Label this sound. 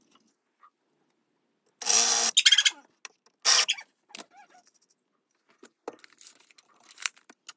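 drill press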